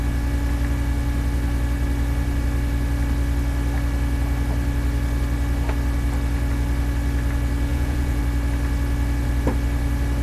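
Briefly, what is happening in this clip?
Steady low hum with a few constant higher tones above it, unchanging, and a faint click now and then.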